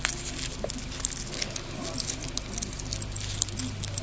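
Stainless steel watch bracelet and case handled in the fingers: faint, irregular small clicks and scratchy ticks of metal links and skin, with one sharper click about three and a half seconds in.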